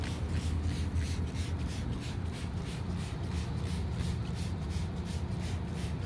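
Hand-held trigger spray bottle squirting sanitizer onto an AC condenser coil in rapid repeated pumps, several short hisses a second, over a steady low hum.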